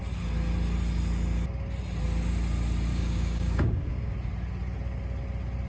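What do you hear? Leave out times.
An engine running steadily with a low drone.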